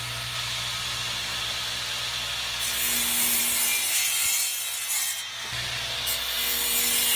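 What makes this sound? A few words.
radial arm saw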